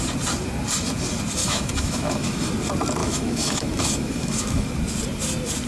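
A Lake Country Foam on a Stick swab scrubs in and out of the openings of a Toyota Corolla's mesh grille, giving soft scratchy rubbing with a few light clicks, most of them in the middle. A steady low rumble runs underneath.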